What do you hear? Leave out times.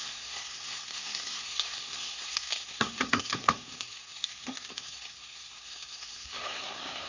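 Strips of pork and green pepper sizzling in a foil-lined frying pan, stirred with a wooden spatula.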